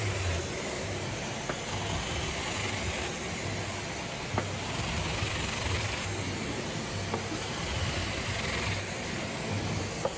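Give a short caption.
Carpet extraction wand and its vacuum running: a steady rush of suction and spray hiss over a low machine hum.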